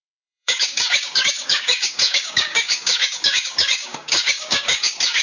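Quaker parrot screeching in a fast, loud run of short, harsh squawks, about five a second, starting suddenly less than a second in: excited, agitated calling.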